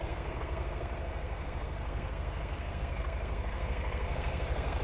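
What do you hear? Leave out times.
Mercedes-Benz Actros 1843 truck's diesel engine idling steadily.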